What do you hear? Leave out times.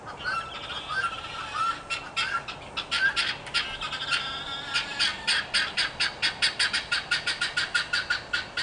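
Guinea fowl calling.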